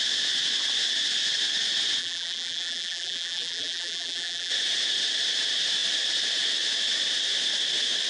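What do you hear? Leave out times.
Steady chorus of insects, a continuous high-pitched buzz that holds at one level throughout.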